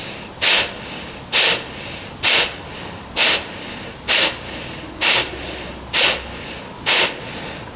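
A woman breathing rapidly through her nose, pushing out short, forceful exhales in a steady rhythm of about one puff a second; the fast belly-pumping breath of a breathwork exercise.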